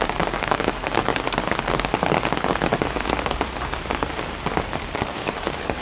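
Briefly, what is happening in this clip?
Steady rain falling on a building site, a dense patter of many drops on hard wet surfaces.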